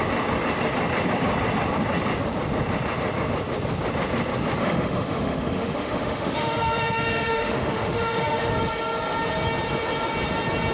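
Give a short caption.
Passenger train running at speed, heard from an open coach doorway: a steady noise of wheels on rails mixed with wind.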